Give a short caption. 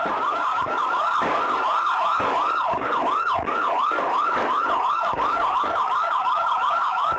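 Several police sirens in a fast yelp, overlapping and out of step, at a steady level.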